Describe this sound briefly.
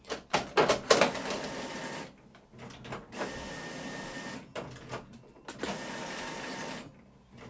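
Epson WorkForce Pro WF-R5690 inkjet printer printing a nozzle check page.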